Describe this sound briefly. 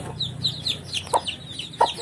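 Kampung chicks peeping without pause in a rapid, high chorus.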